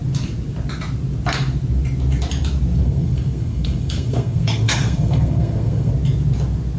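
Irregular light clicks and rattles of saw chain links on a Riwall RECS 2040 electric chainsaw's 16-inch bar as the chain is moved and checked by hand, over a steady low hum.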